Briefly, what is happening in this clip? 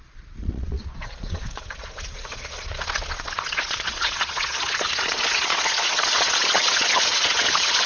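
Grouper pieces frying in hot oil in a small wok, a dense sizzle full of crackling pops.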